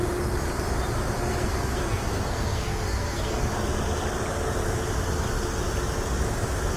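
Steady wind rumble and hiss on the microphone outdoors, with a few faint, high, falling chirps about one and a half to three seconds in.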